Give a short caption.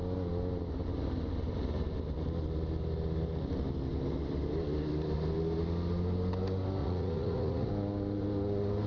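Yamaha XJ6's 600 cc inline-four motorcycle engine pulling hard under acceleration, its exhaust note rising in pitch over a long stretch.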